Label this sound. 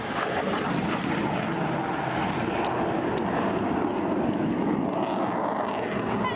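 jet aircraft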